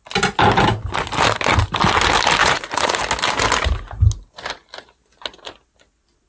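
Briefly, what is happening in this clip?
Plastic bag of cylindrical fish cakes crinkling and rustling in several bursts as it is handled and opened, with a few soft knocks as the fish cakes are set down on a wooden cutting board.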